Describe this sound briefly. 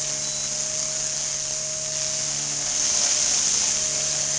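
Radio-controlled model helicopter flying in close and landing: a steady high-pitched whine from its motor and rotors that grows louder.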